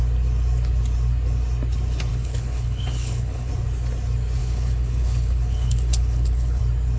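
A steady low hum, with a few faint, crisp clicks scattered through it from baby sulcata tortoises biting into leafy greens.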